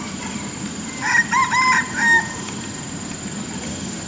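A rooster crowing once, a call of several linked notes about a second long, starting a little over a second in.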